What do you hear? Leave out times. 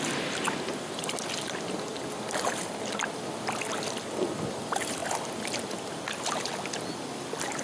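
Kayak being paddled across calm water: a steady wash of water along the hull, with many small irregular splashes and drips.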